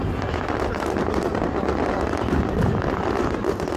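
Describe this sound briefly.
Aerial fireworks display going off: a dense, continuous run of rapid pops and crackles from bursting crackling stars.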